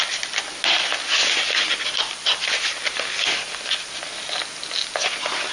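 A small cardboard knife box being handled and its end flap prised open: light scratching, rustling and tapping of cardboard under the fingers, with one sharp click about half a second in.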